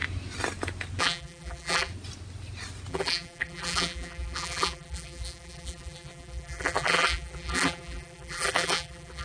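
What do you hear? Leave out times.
Carving knife slicing shavings off a wooden figure being whittled by hand: a series of short, sharp cuts at irregular intervals.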